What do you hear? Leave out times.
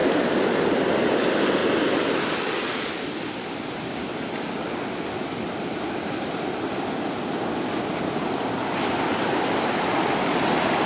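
Ocean surf washing onto a beach: a continuous rush of breaking waves that swells louder and eases back a few times.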